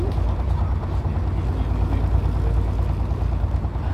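Vintage bus driving along at a steady speed, its engine running with an even, low sound.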